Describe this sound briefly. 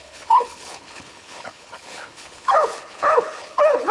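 Coon hound barking treed, her 'tree bark', the sign that she has a raccoon up the tree.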